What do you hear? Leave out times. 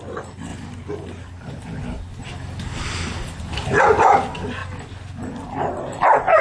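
Leonberger dogs barking during rough play, in several short bursts of barks with quieter pauses between them.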